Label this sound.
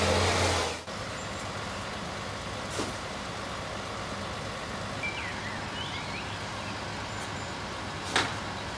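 excavator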